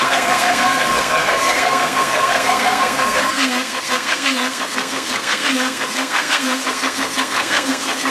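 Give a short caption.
A kitchen-knife blade ground against a large motor-driven rotating whetstone: a steady, loud hissing grind over the low hum of the motor.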